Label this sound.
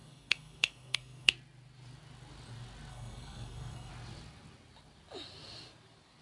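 clicks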